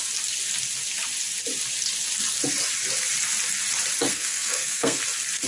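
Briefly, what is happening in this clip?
Sliced onions sizzling in hot oil in a kadai, being fried until brown.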